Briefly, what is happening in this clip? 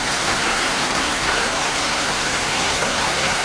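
Steady rain falling, an even, unbroken hiss of many drops. It starts abruptly a moment in, after a brief silence.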